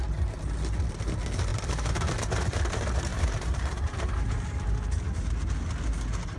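Automatic tunnel car wash heard from inside the car: a steady low rumble with the hiss of water and foam spraying and cloth strips washing over the windshield, with a burst of slapping about two and a half seconds in.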